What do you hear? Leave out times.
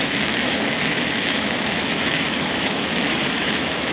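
Steady rushing noise of a moving bicycle heard from a chest-mounted camera: wind on the microphone mixed with tyres rolling on the path.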